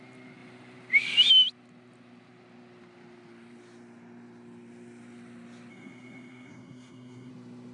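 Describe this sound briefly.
Jet ski engines running steadily out on the water.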